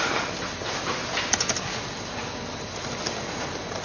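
A few laptop keyboard keystrokes, a quick burst of light clicks about one and a half seconds in and one more later, over a steady hiss.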